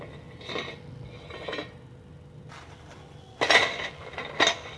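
Stainless steel wire strainer clinking against a steel bowl as freshly fried nacho chips are tipped in: two light clinks, then two louder clattering clinks near the end.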